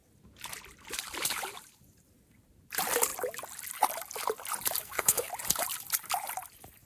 Trout splashing after being caught
Would love to see how you use this sound, please drop a link in the comments!
This is the sound of a trout splashing in the water as it's being reeled in. It's a small trout around 14" so small splashes. It does get near the microphone so it sounds close.
caught, fish, fishing, jumping, lake, splashing, trout, water